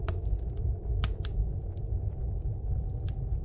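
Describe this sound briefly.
Wood fire crackling in a wood stove, with irregular sharp pops, a few louder ones, over a steady low rumble of blizzard wind.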